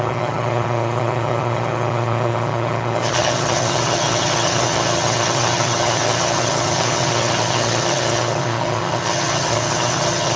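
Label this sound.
lathe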